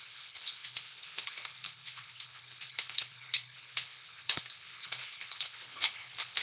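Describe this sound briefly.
Fennel and nigella seeds sizzling in hot oil in a steel kadhai, tempering for a tadka: a steady high hiss with frequent sharp pops and crackles throughout.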